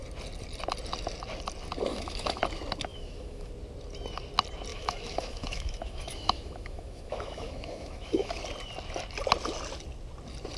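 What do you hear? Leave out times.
A hooked bass being played and reeled in on a spinning reel: scattered clicks and ticks from the reel and rod handling, with water sloshing as the fish fights at the surface, over a steady low rumble.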